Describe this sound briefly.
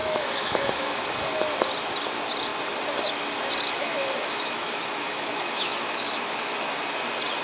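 Small birds chirping, with short high notes scattered throughout.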